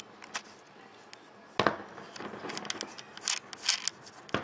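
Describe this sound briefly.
Distant aerial firework shells bursting: scattered sharp bangs and crackles.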